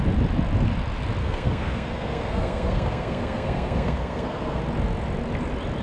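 Wind buffeting the microphone as the camera moves along, a steady low rumble, with a faint steady drone over it.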